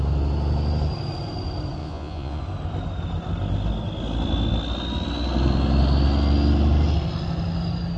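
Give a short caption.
Cabover semi tractor's straight-piped diesel engine pulling away and working up through the gears, its low exhaust note stepping up and down with each shift. Over it a high turbo whistle rises and falls several times.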